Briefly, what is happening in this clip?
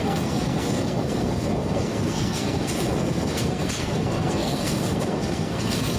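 Narrow-gauge tourist train running along the track, heard from its open upper deck: a steady rumble of wheels on rails with irregular clicks and clacks. Brief faint high wheel squeals come now and then.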